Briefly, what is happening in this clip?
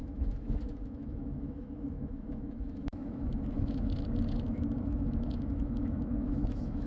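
Steady low rumble of road and engine noise inside a moving car's cabin.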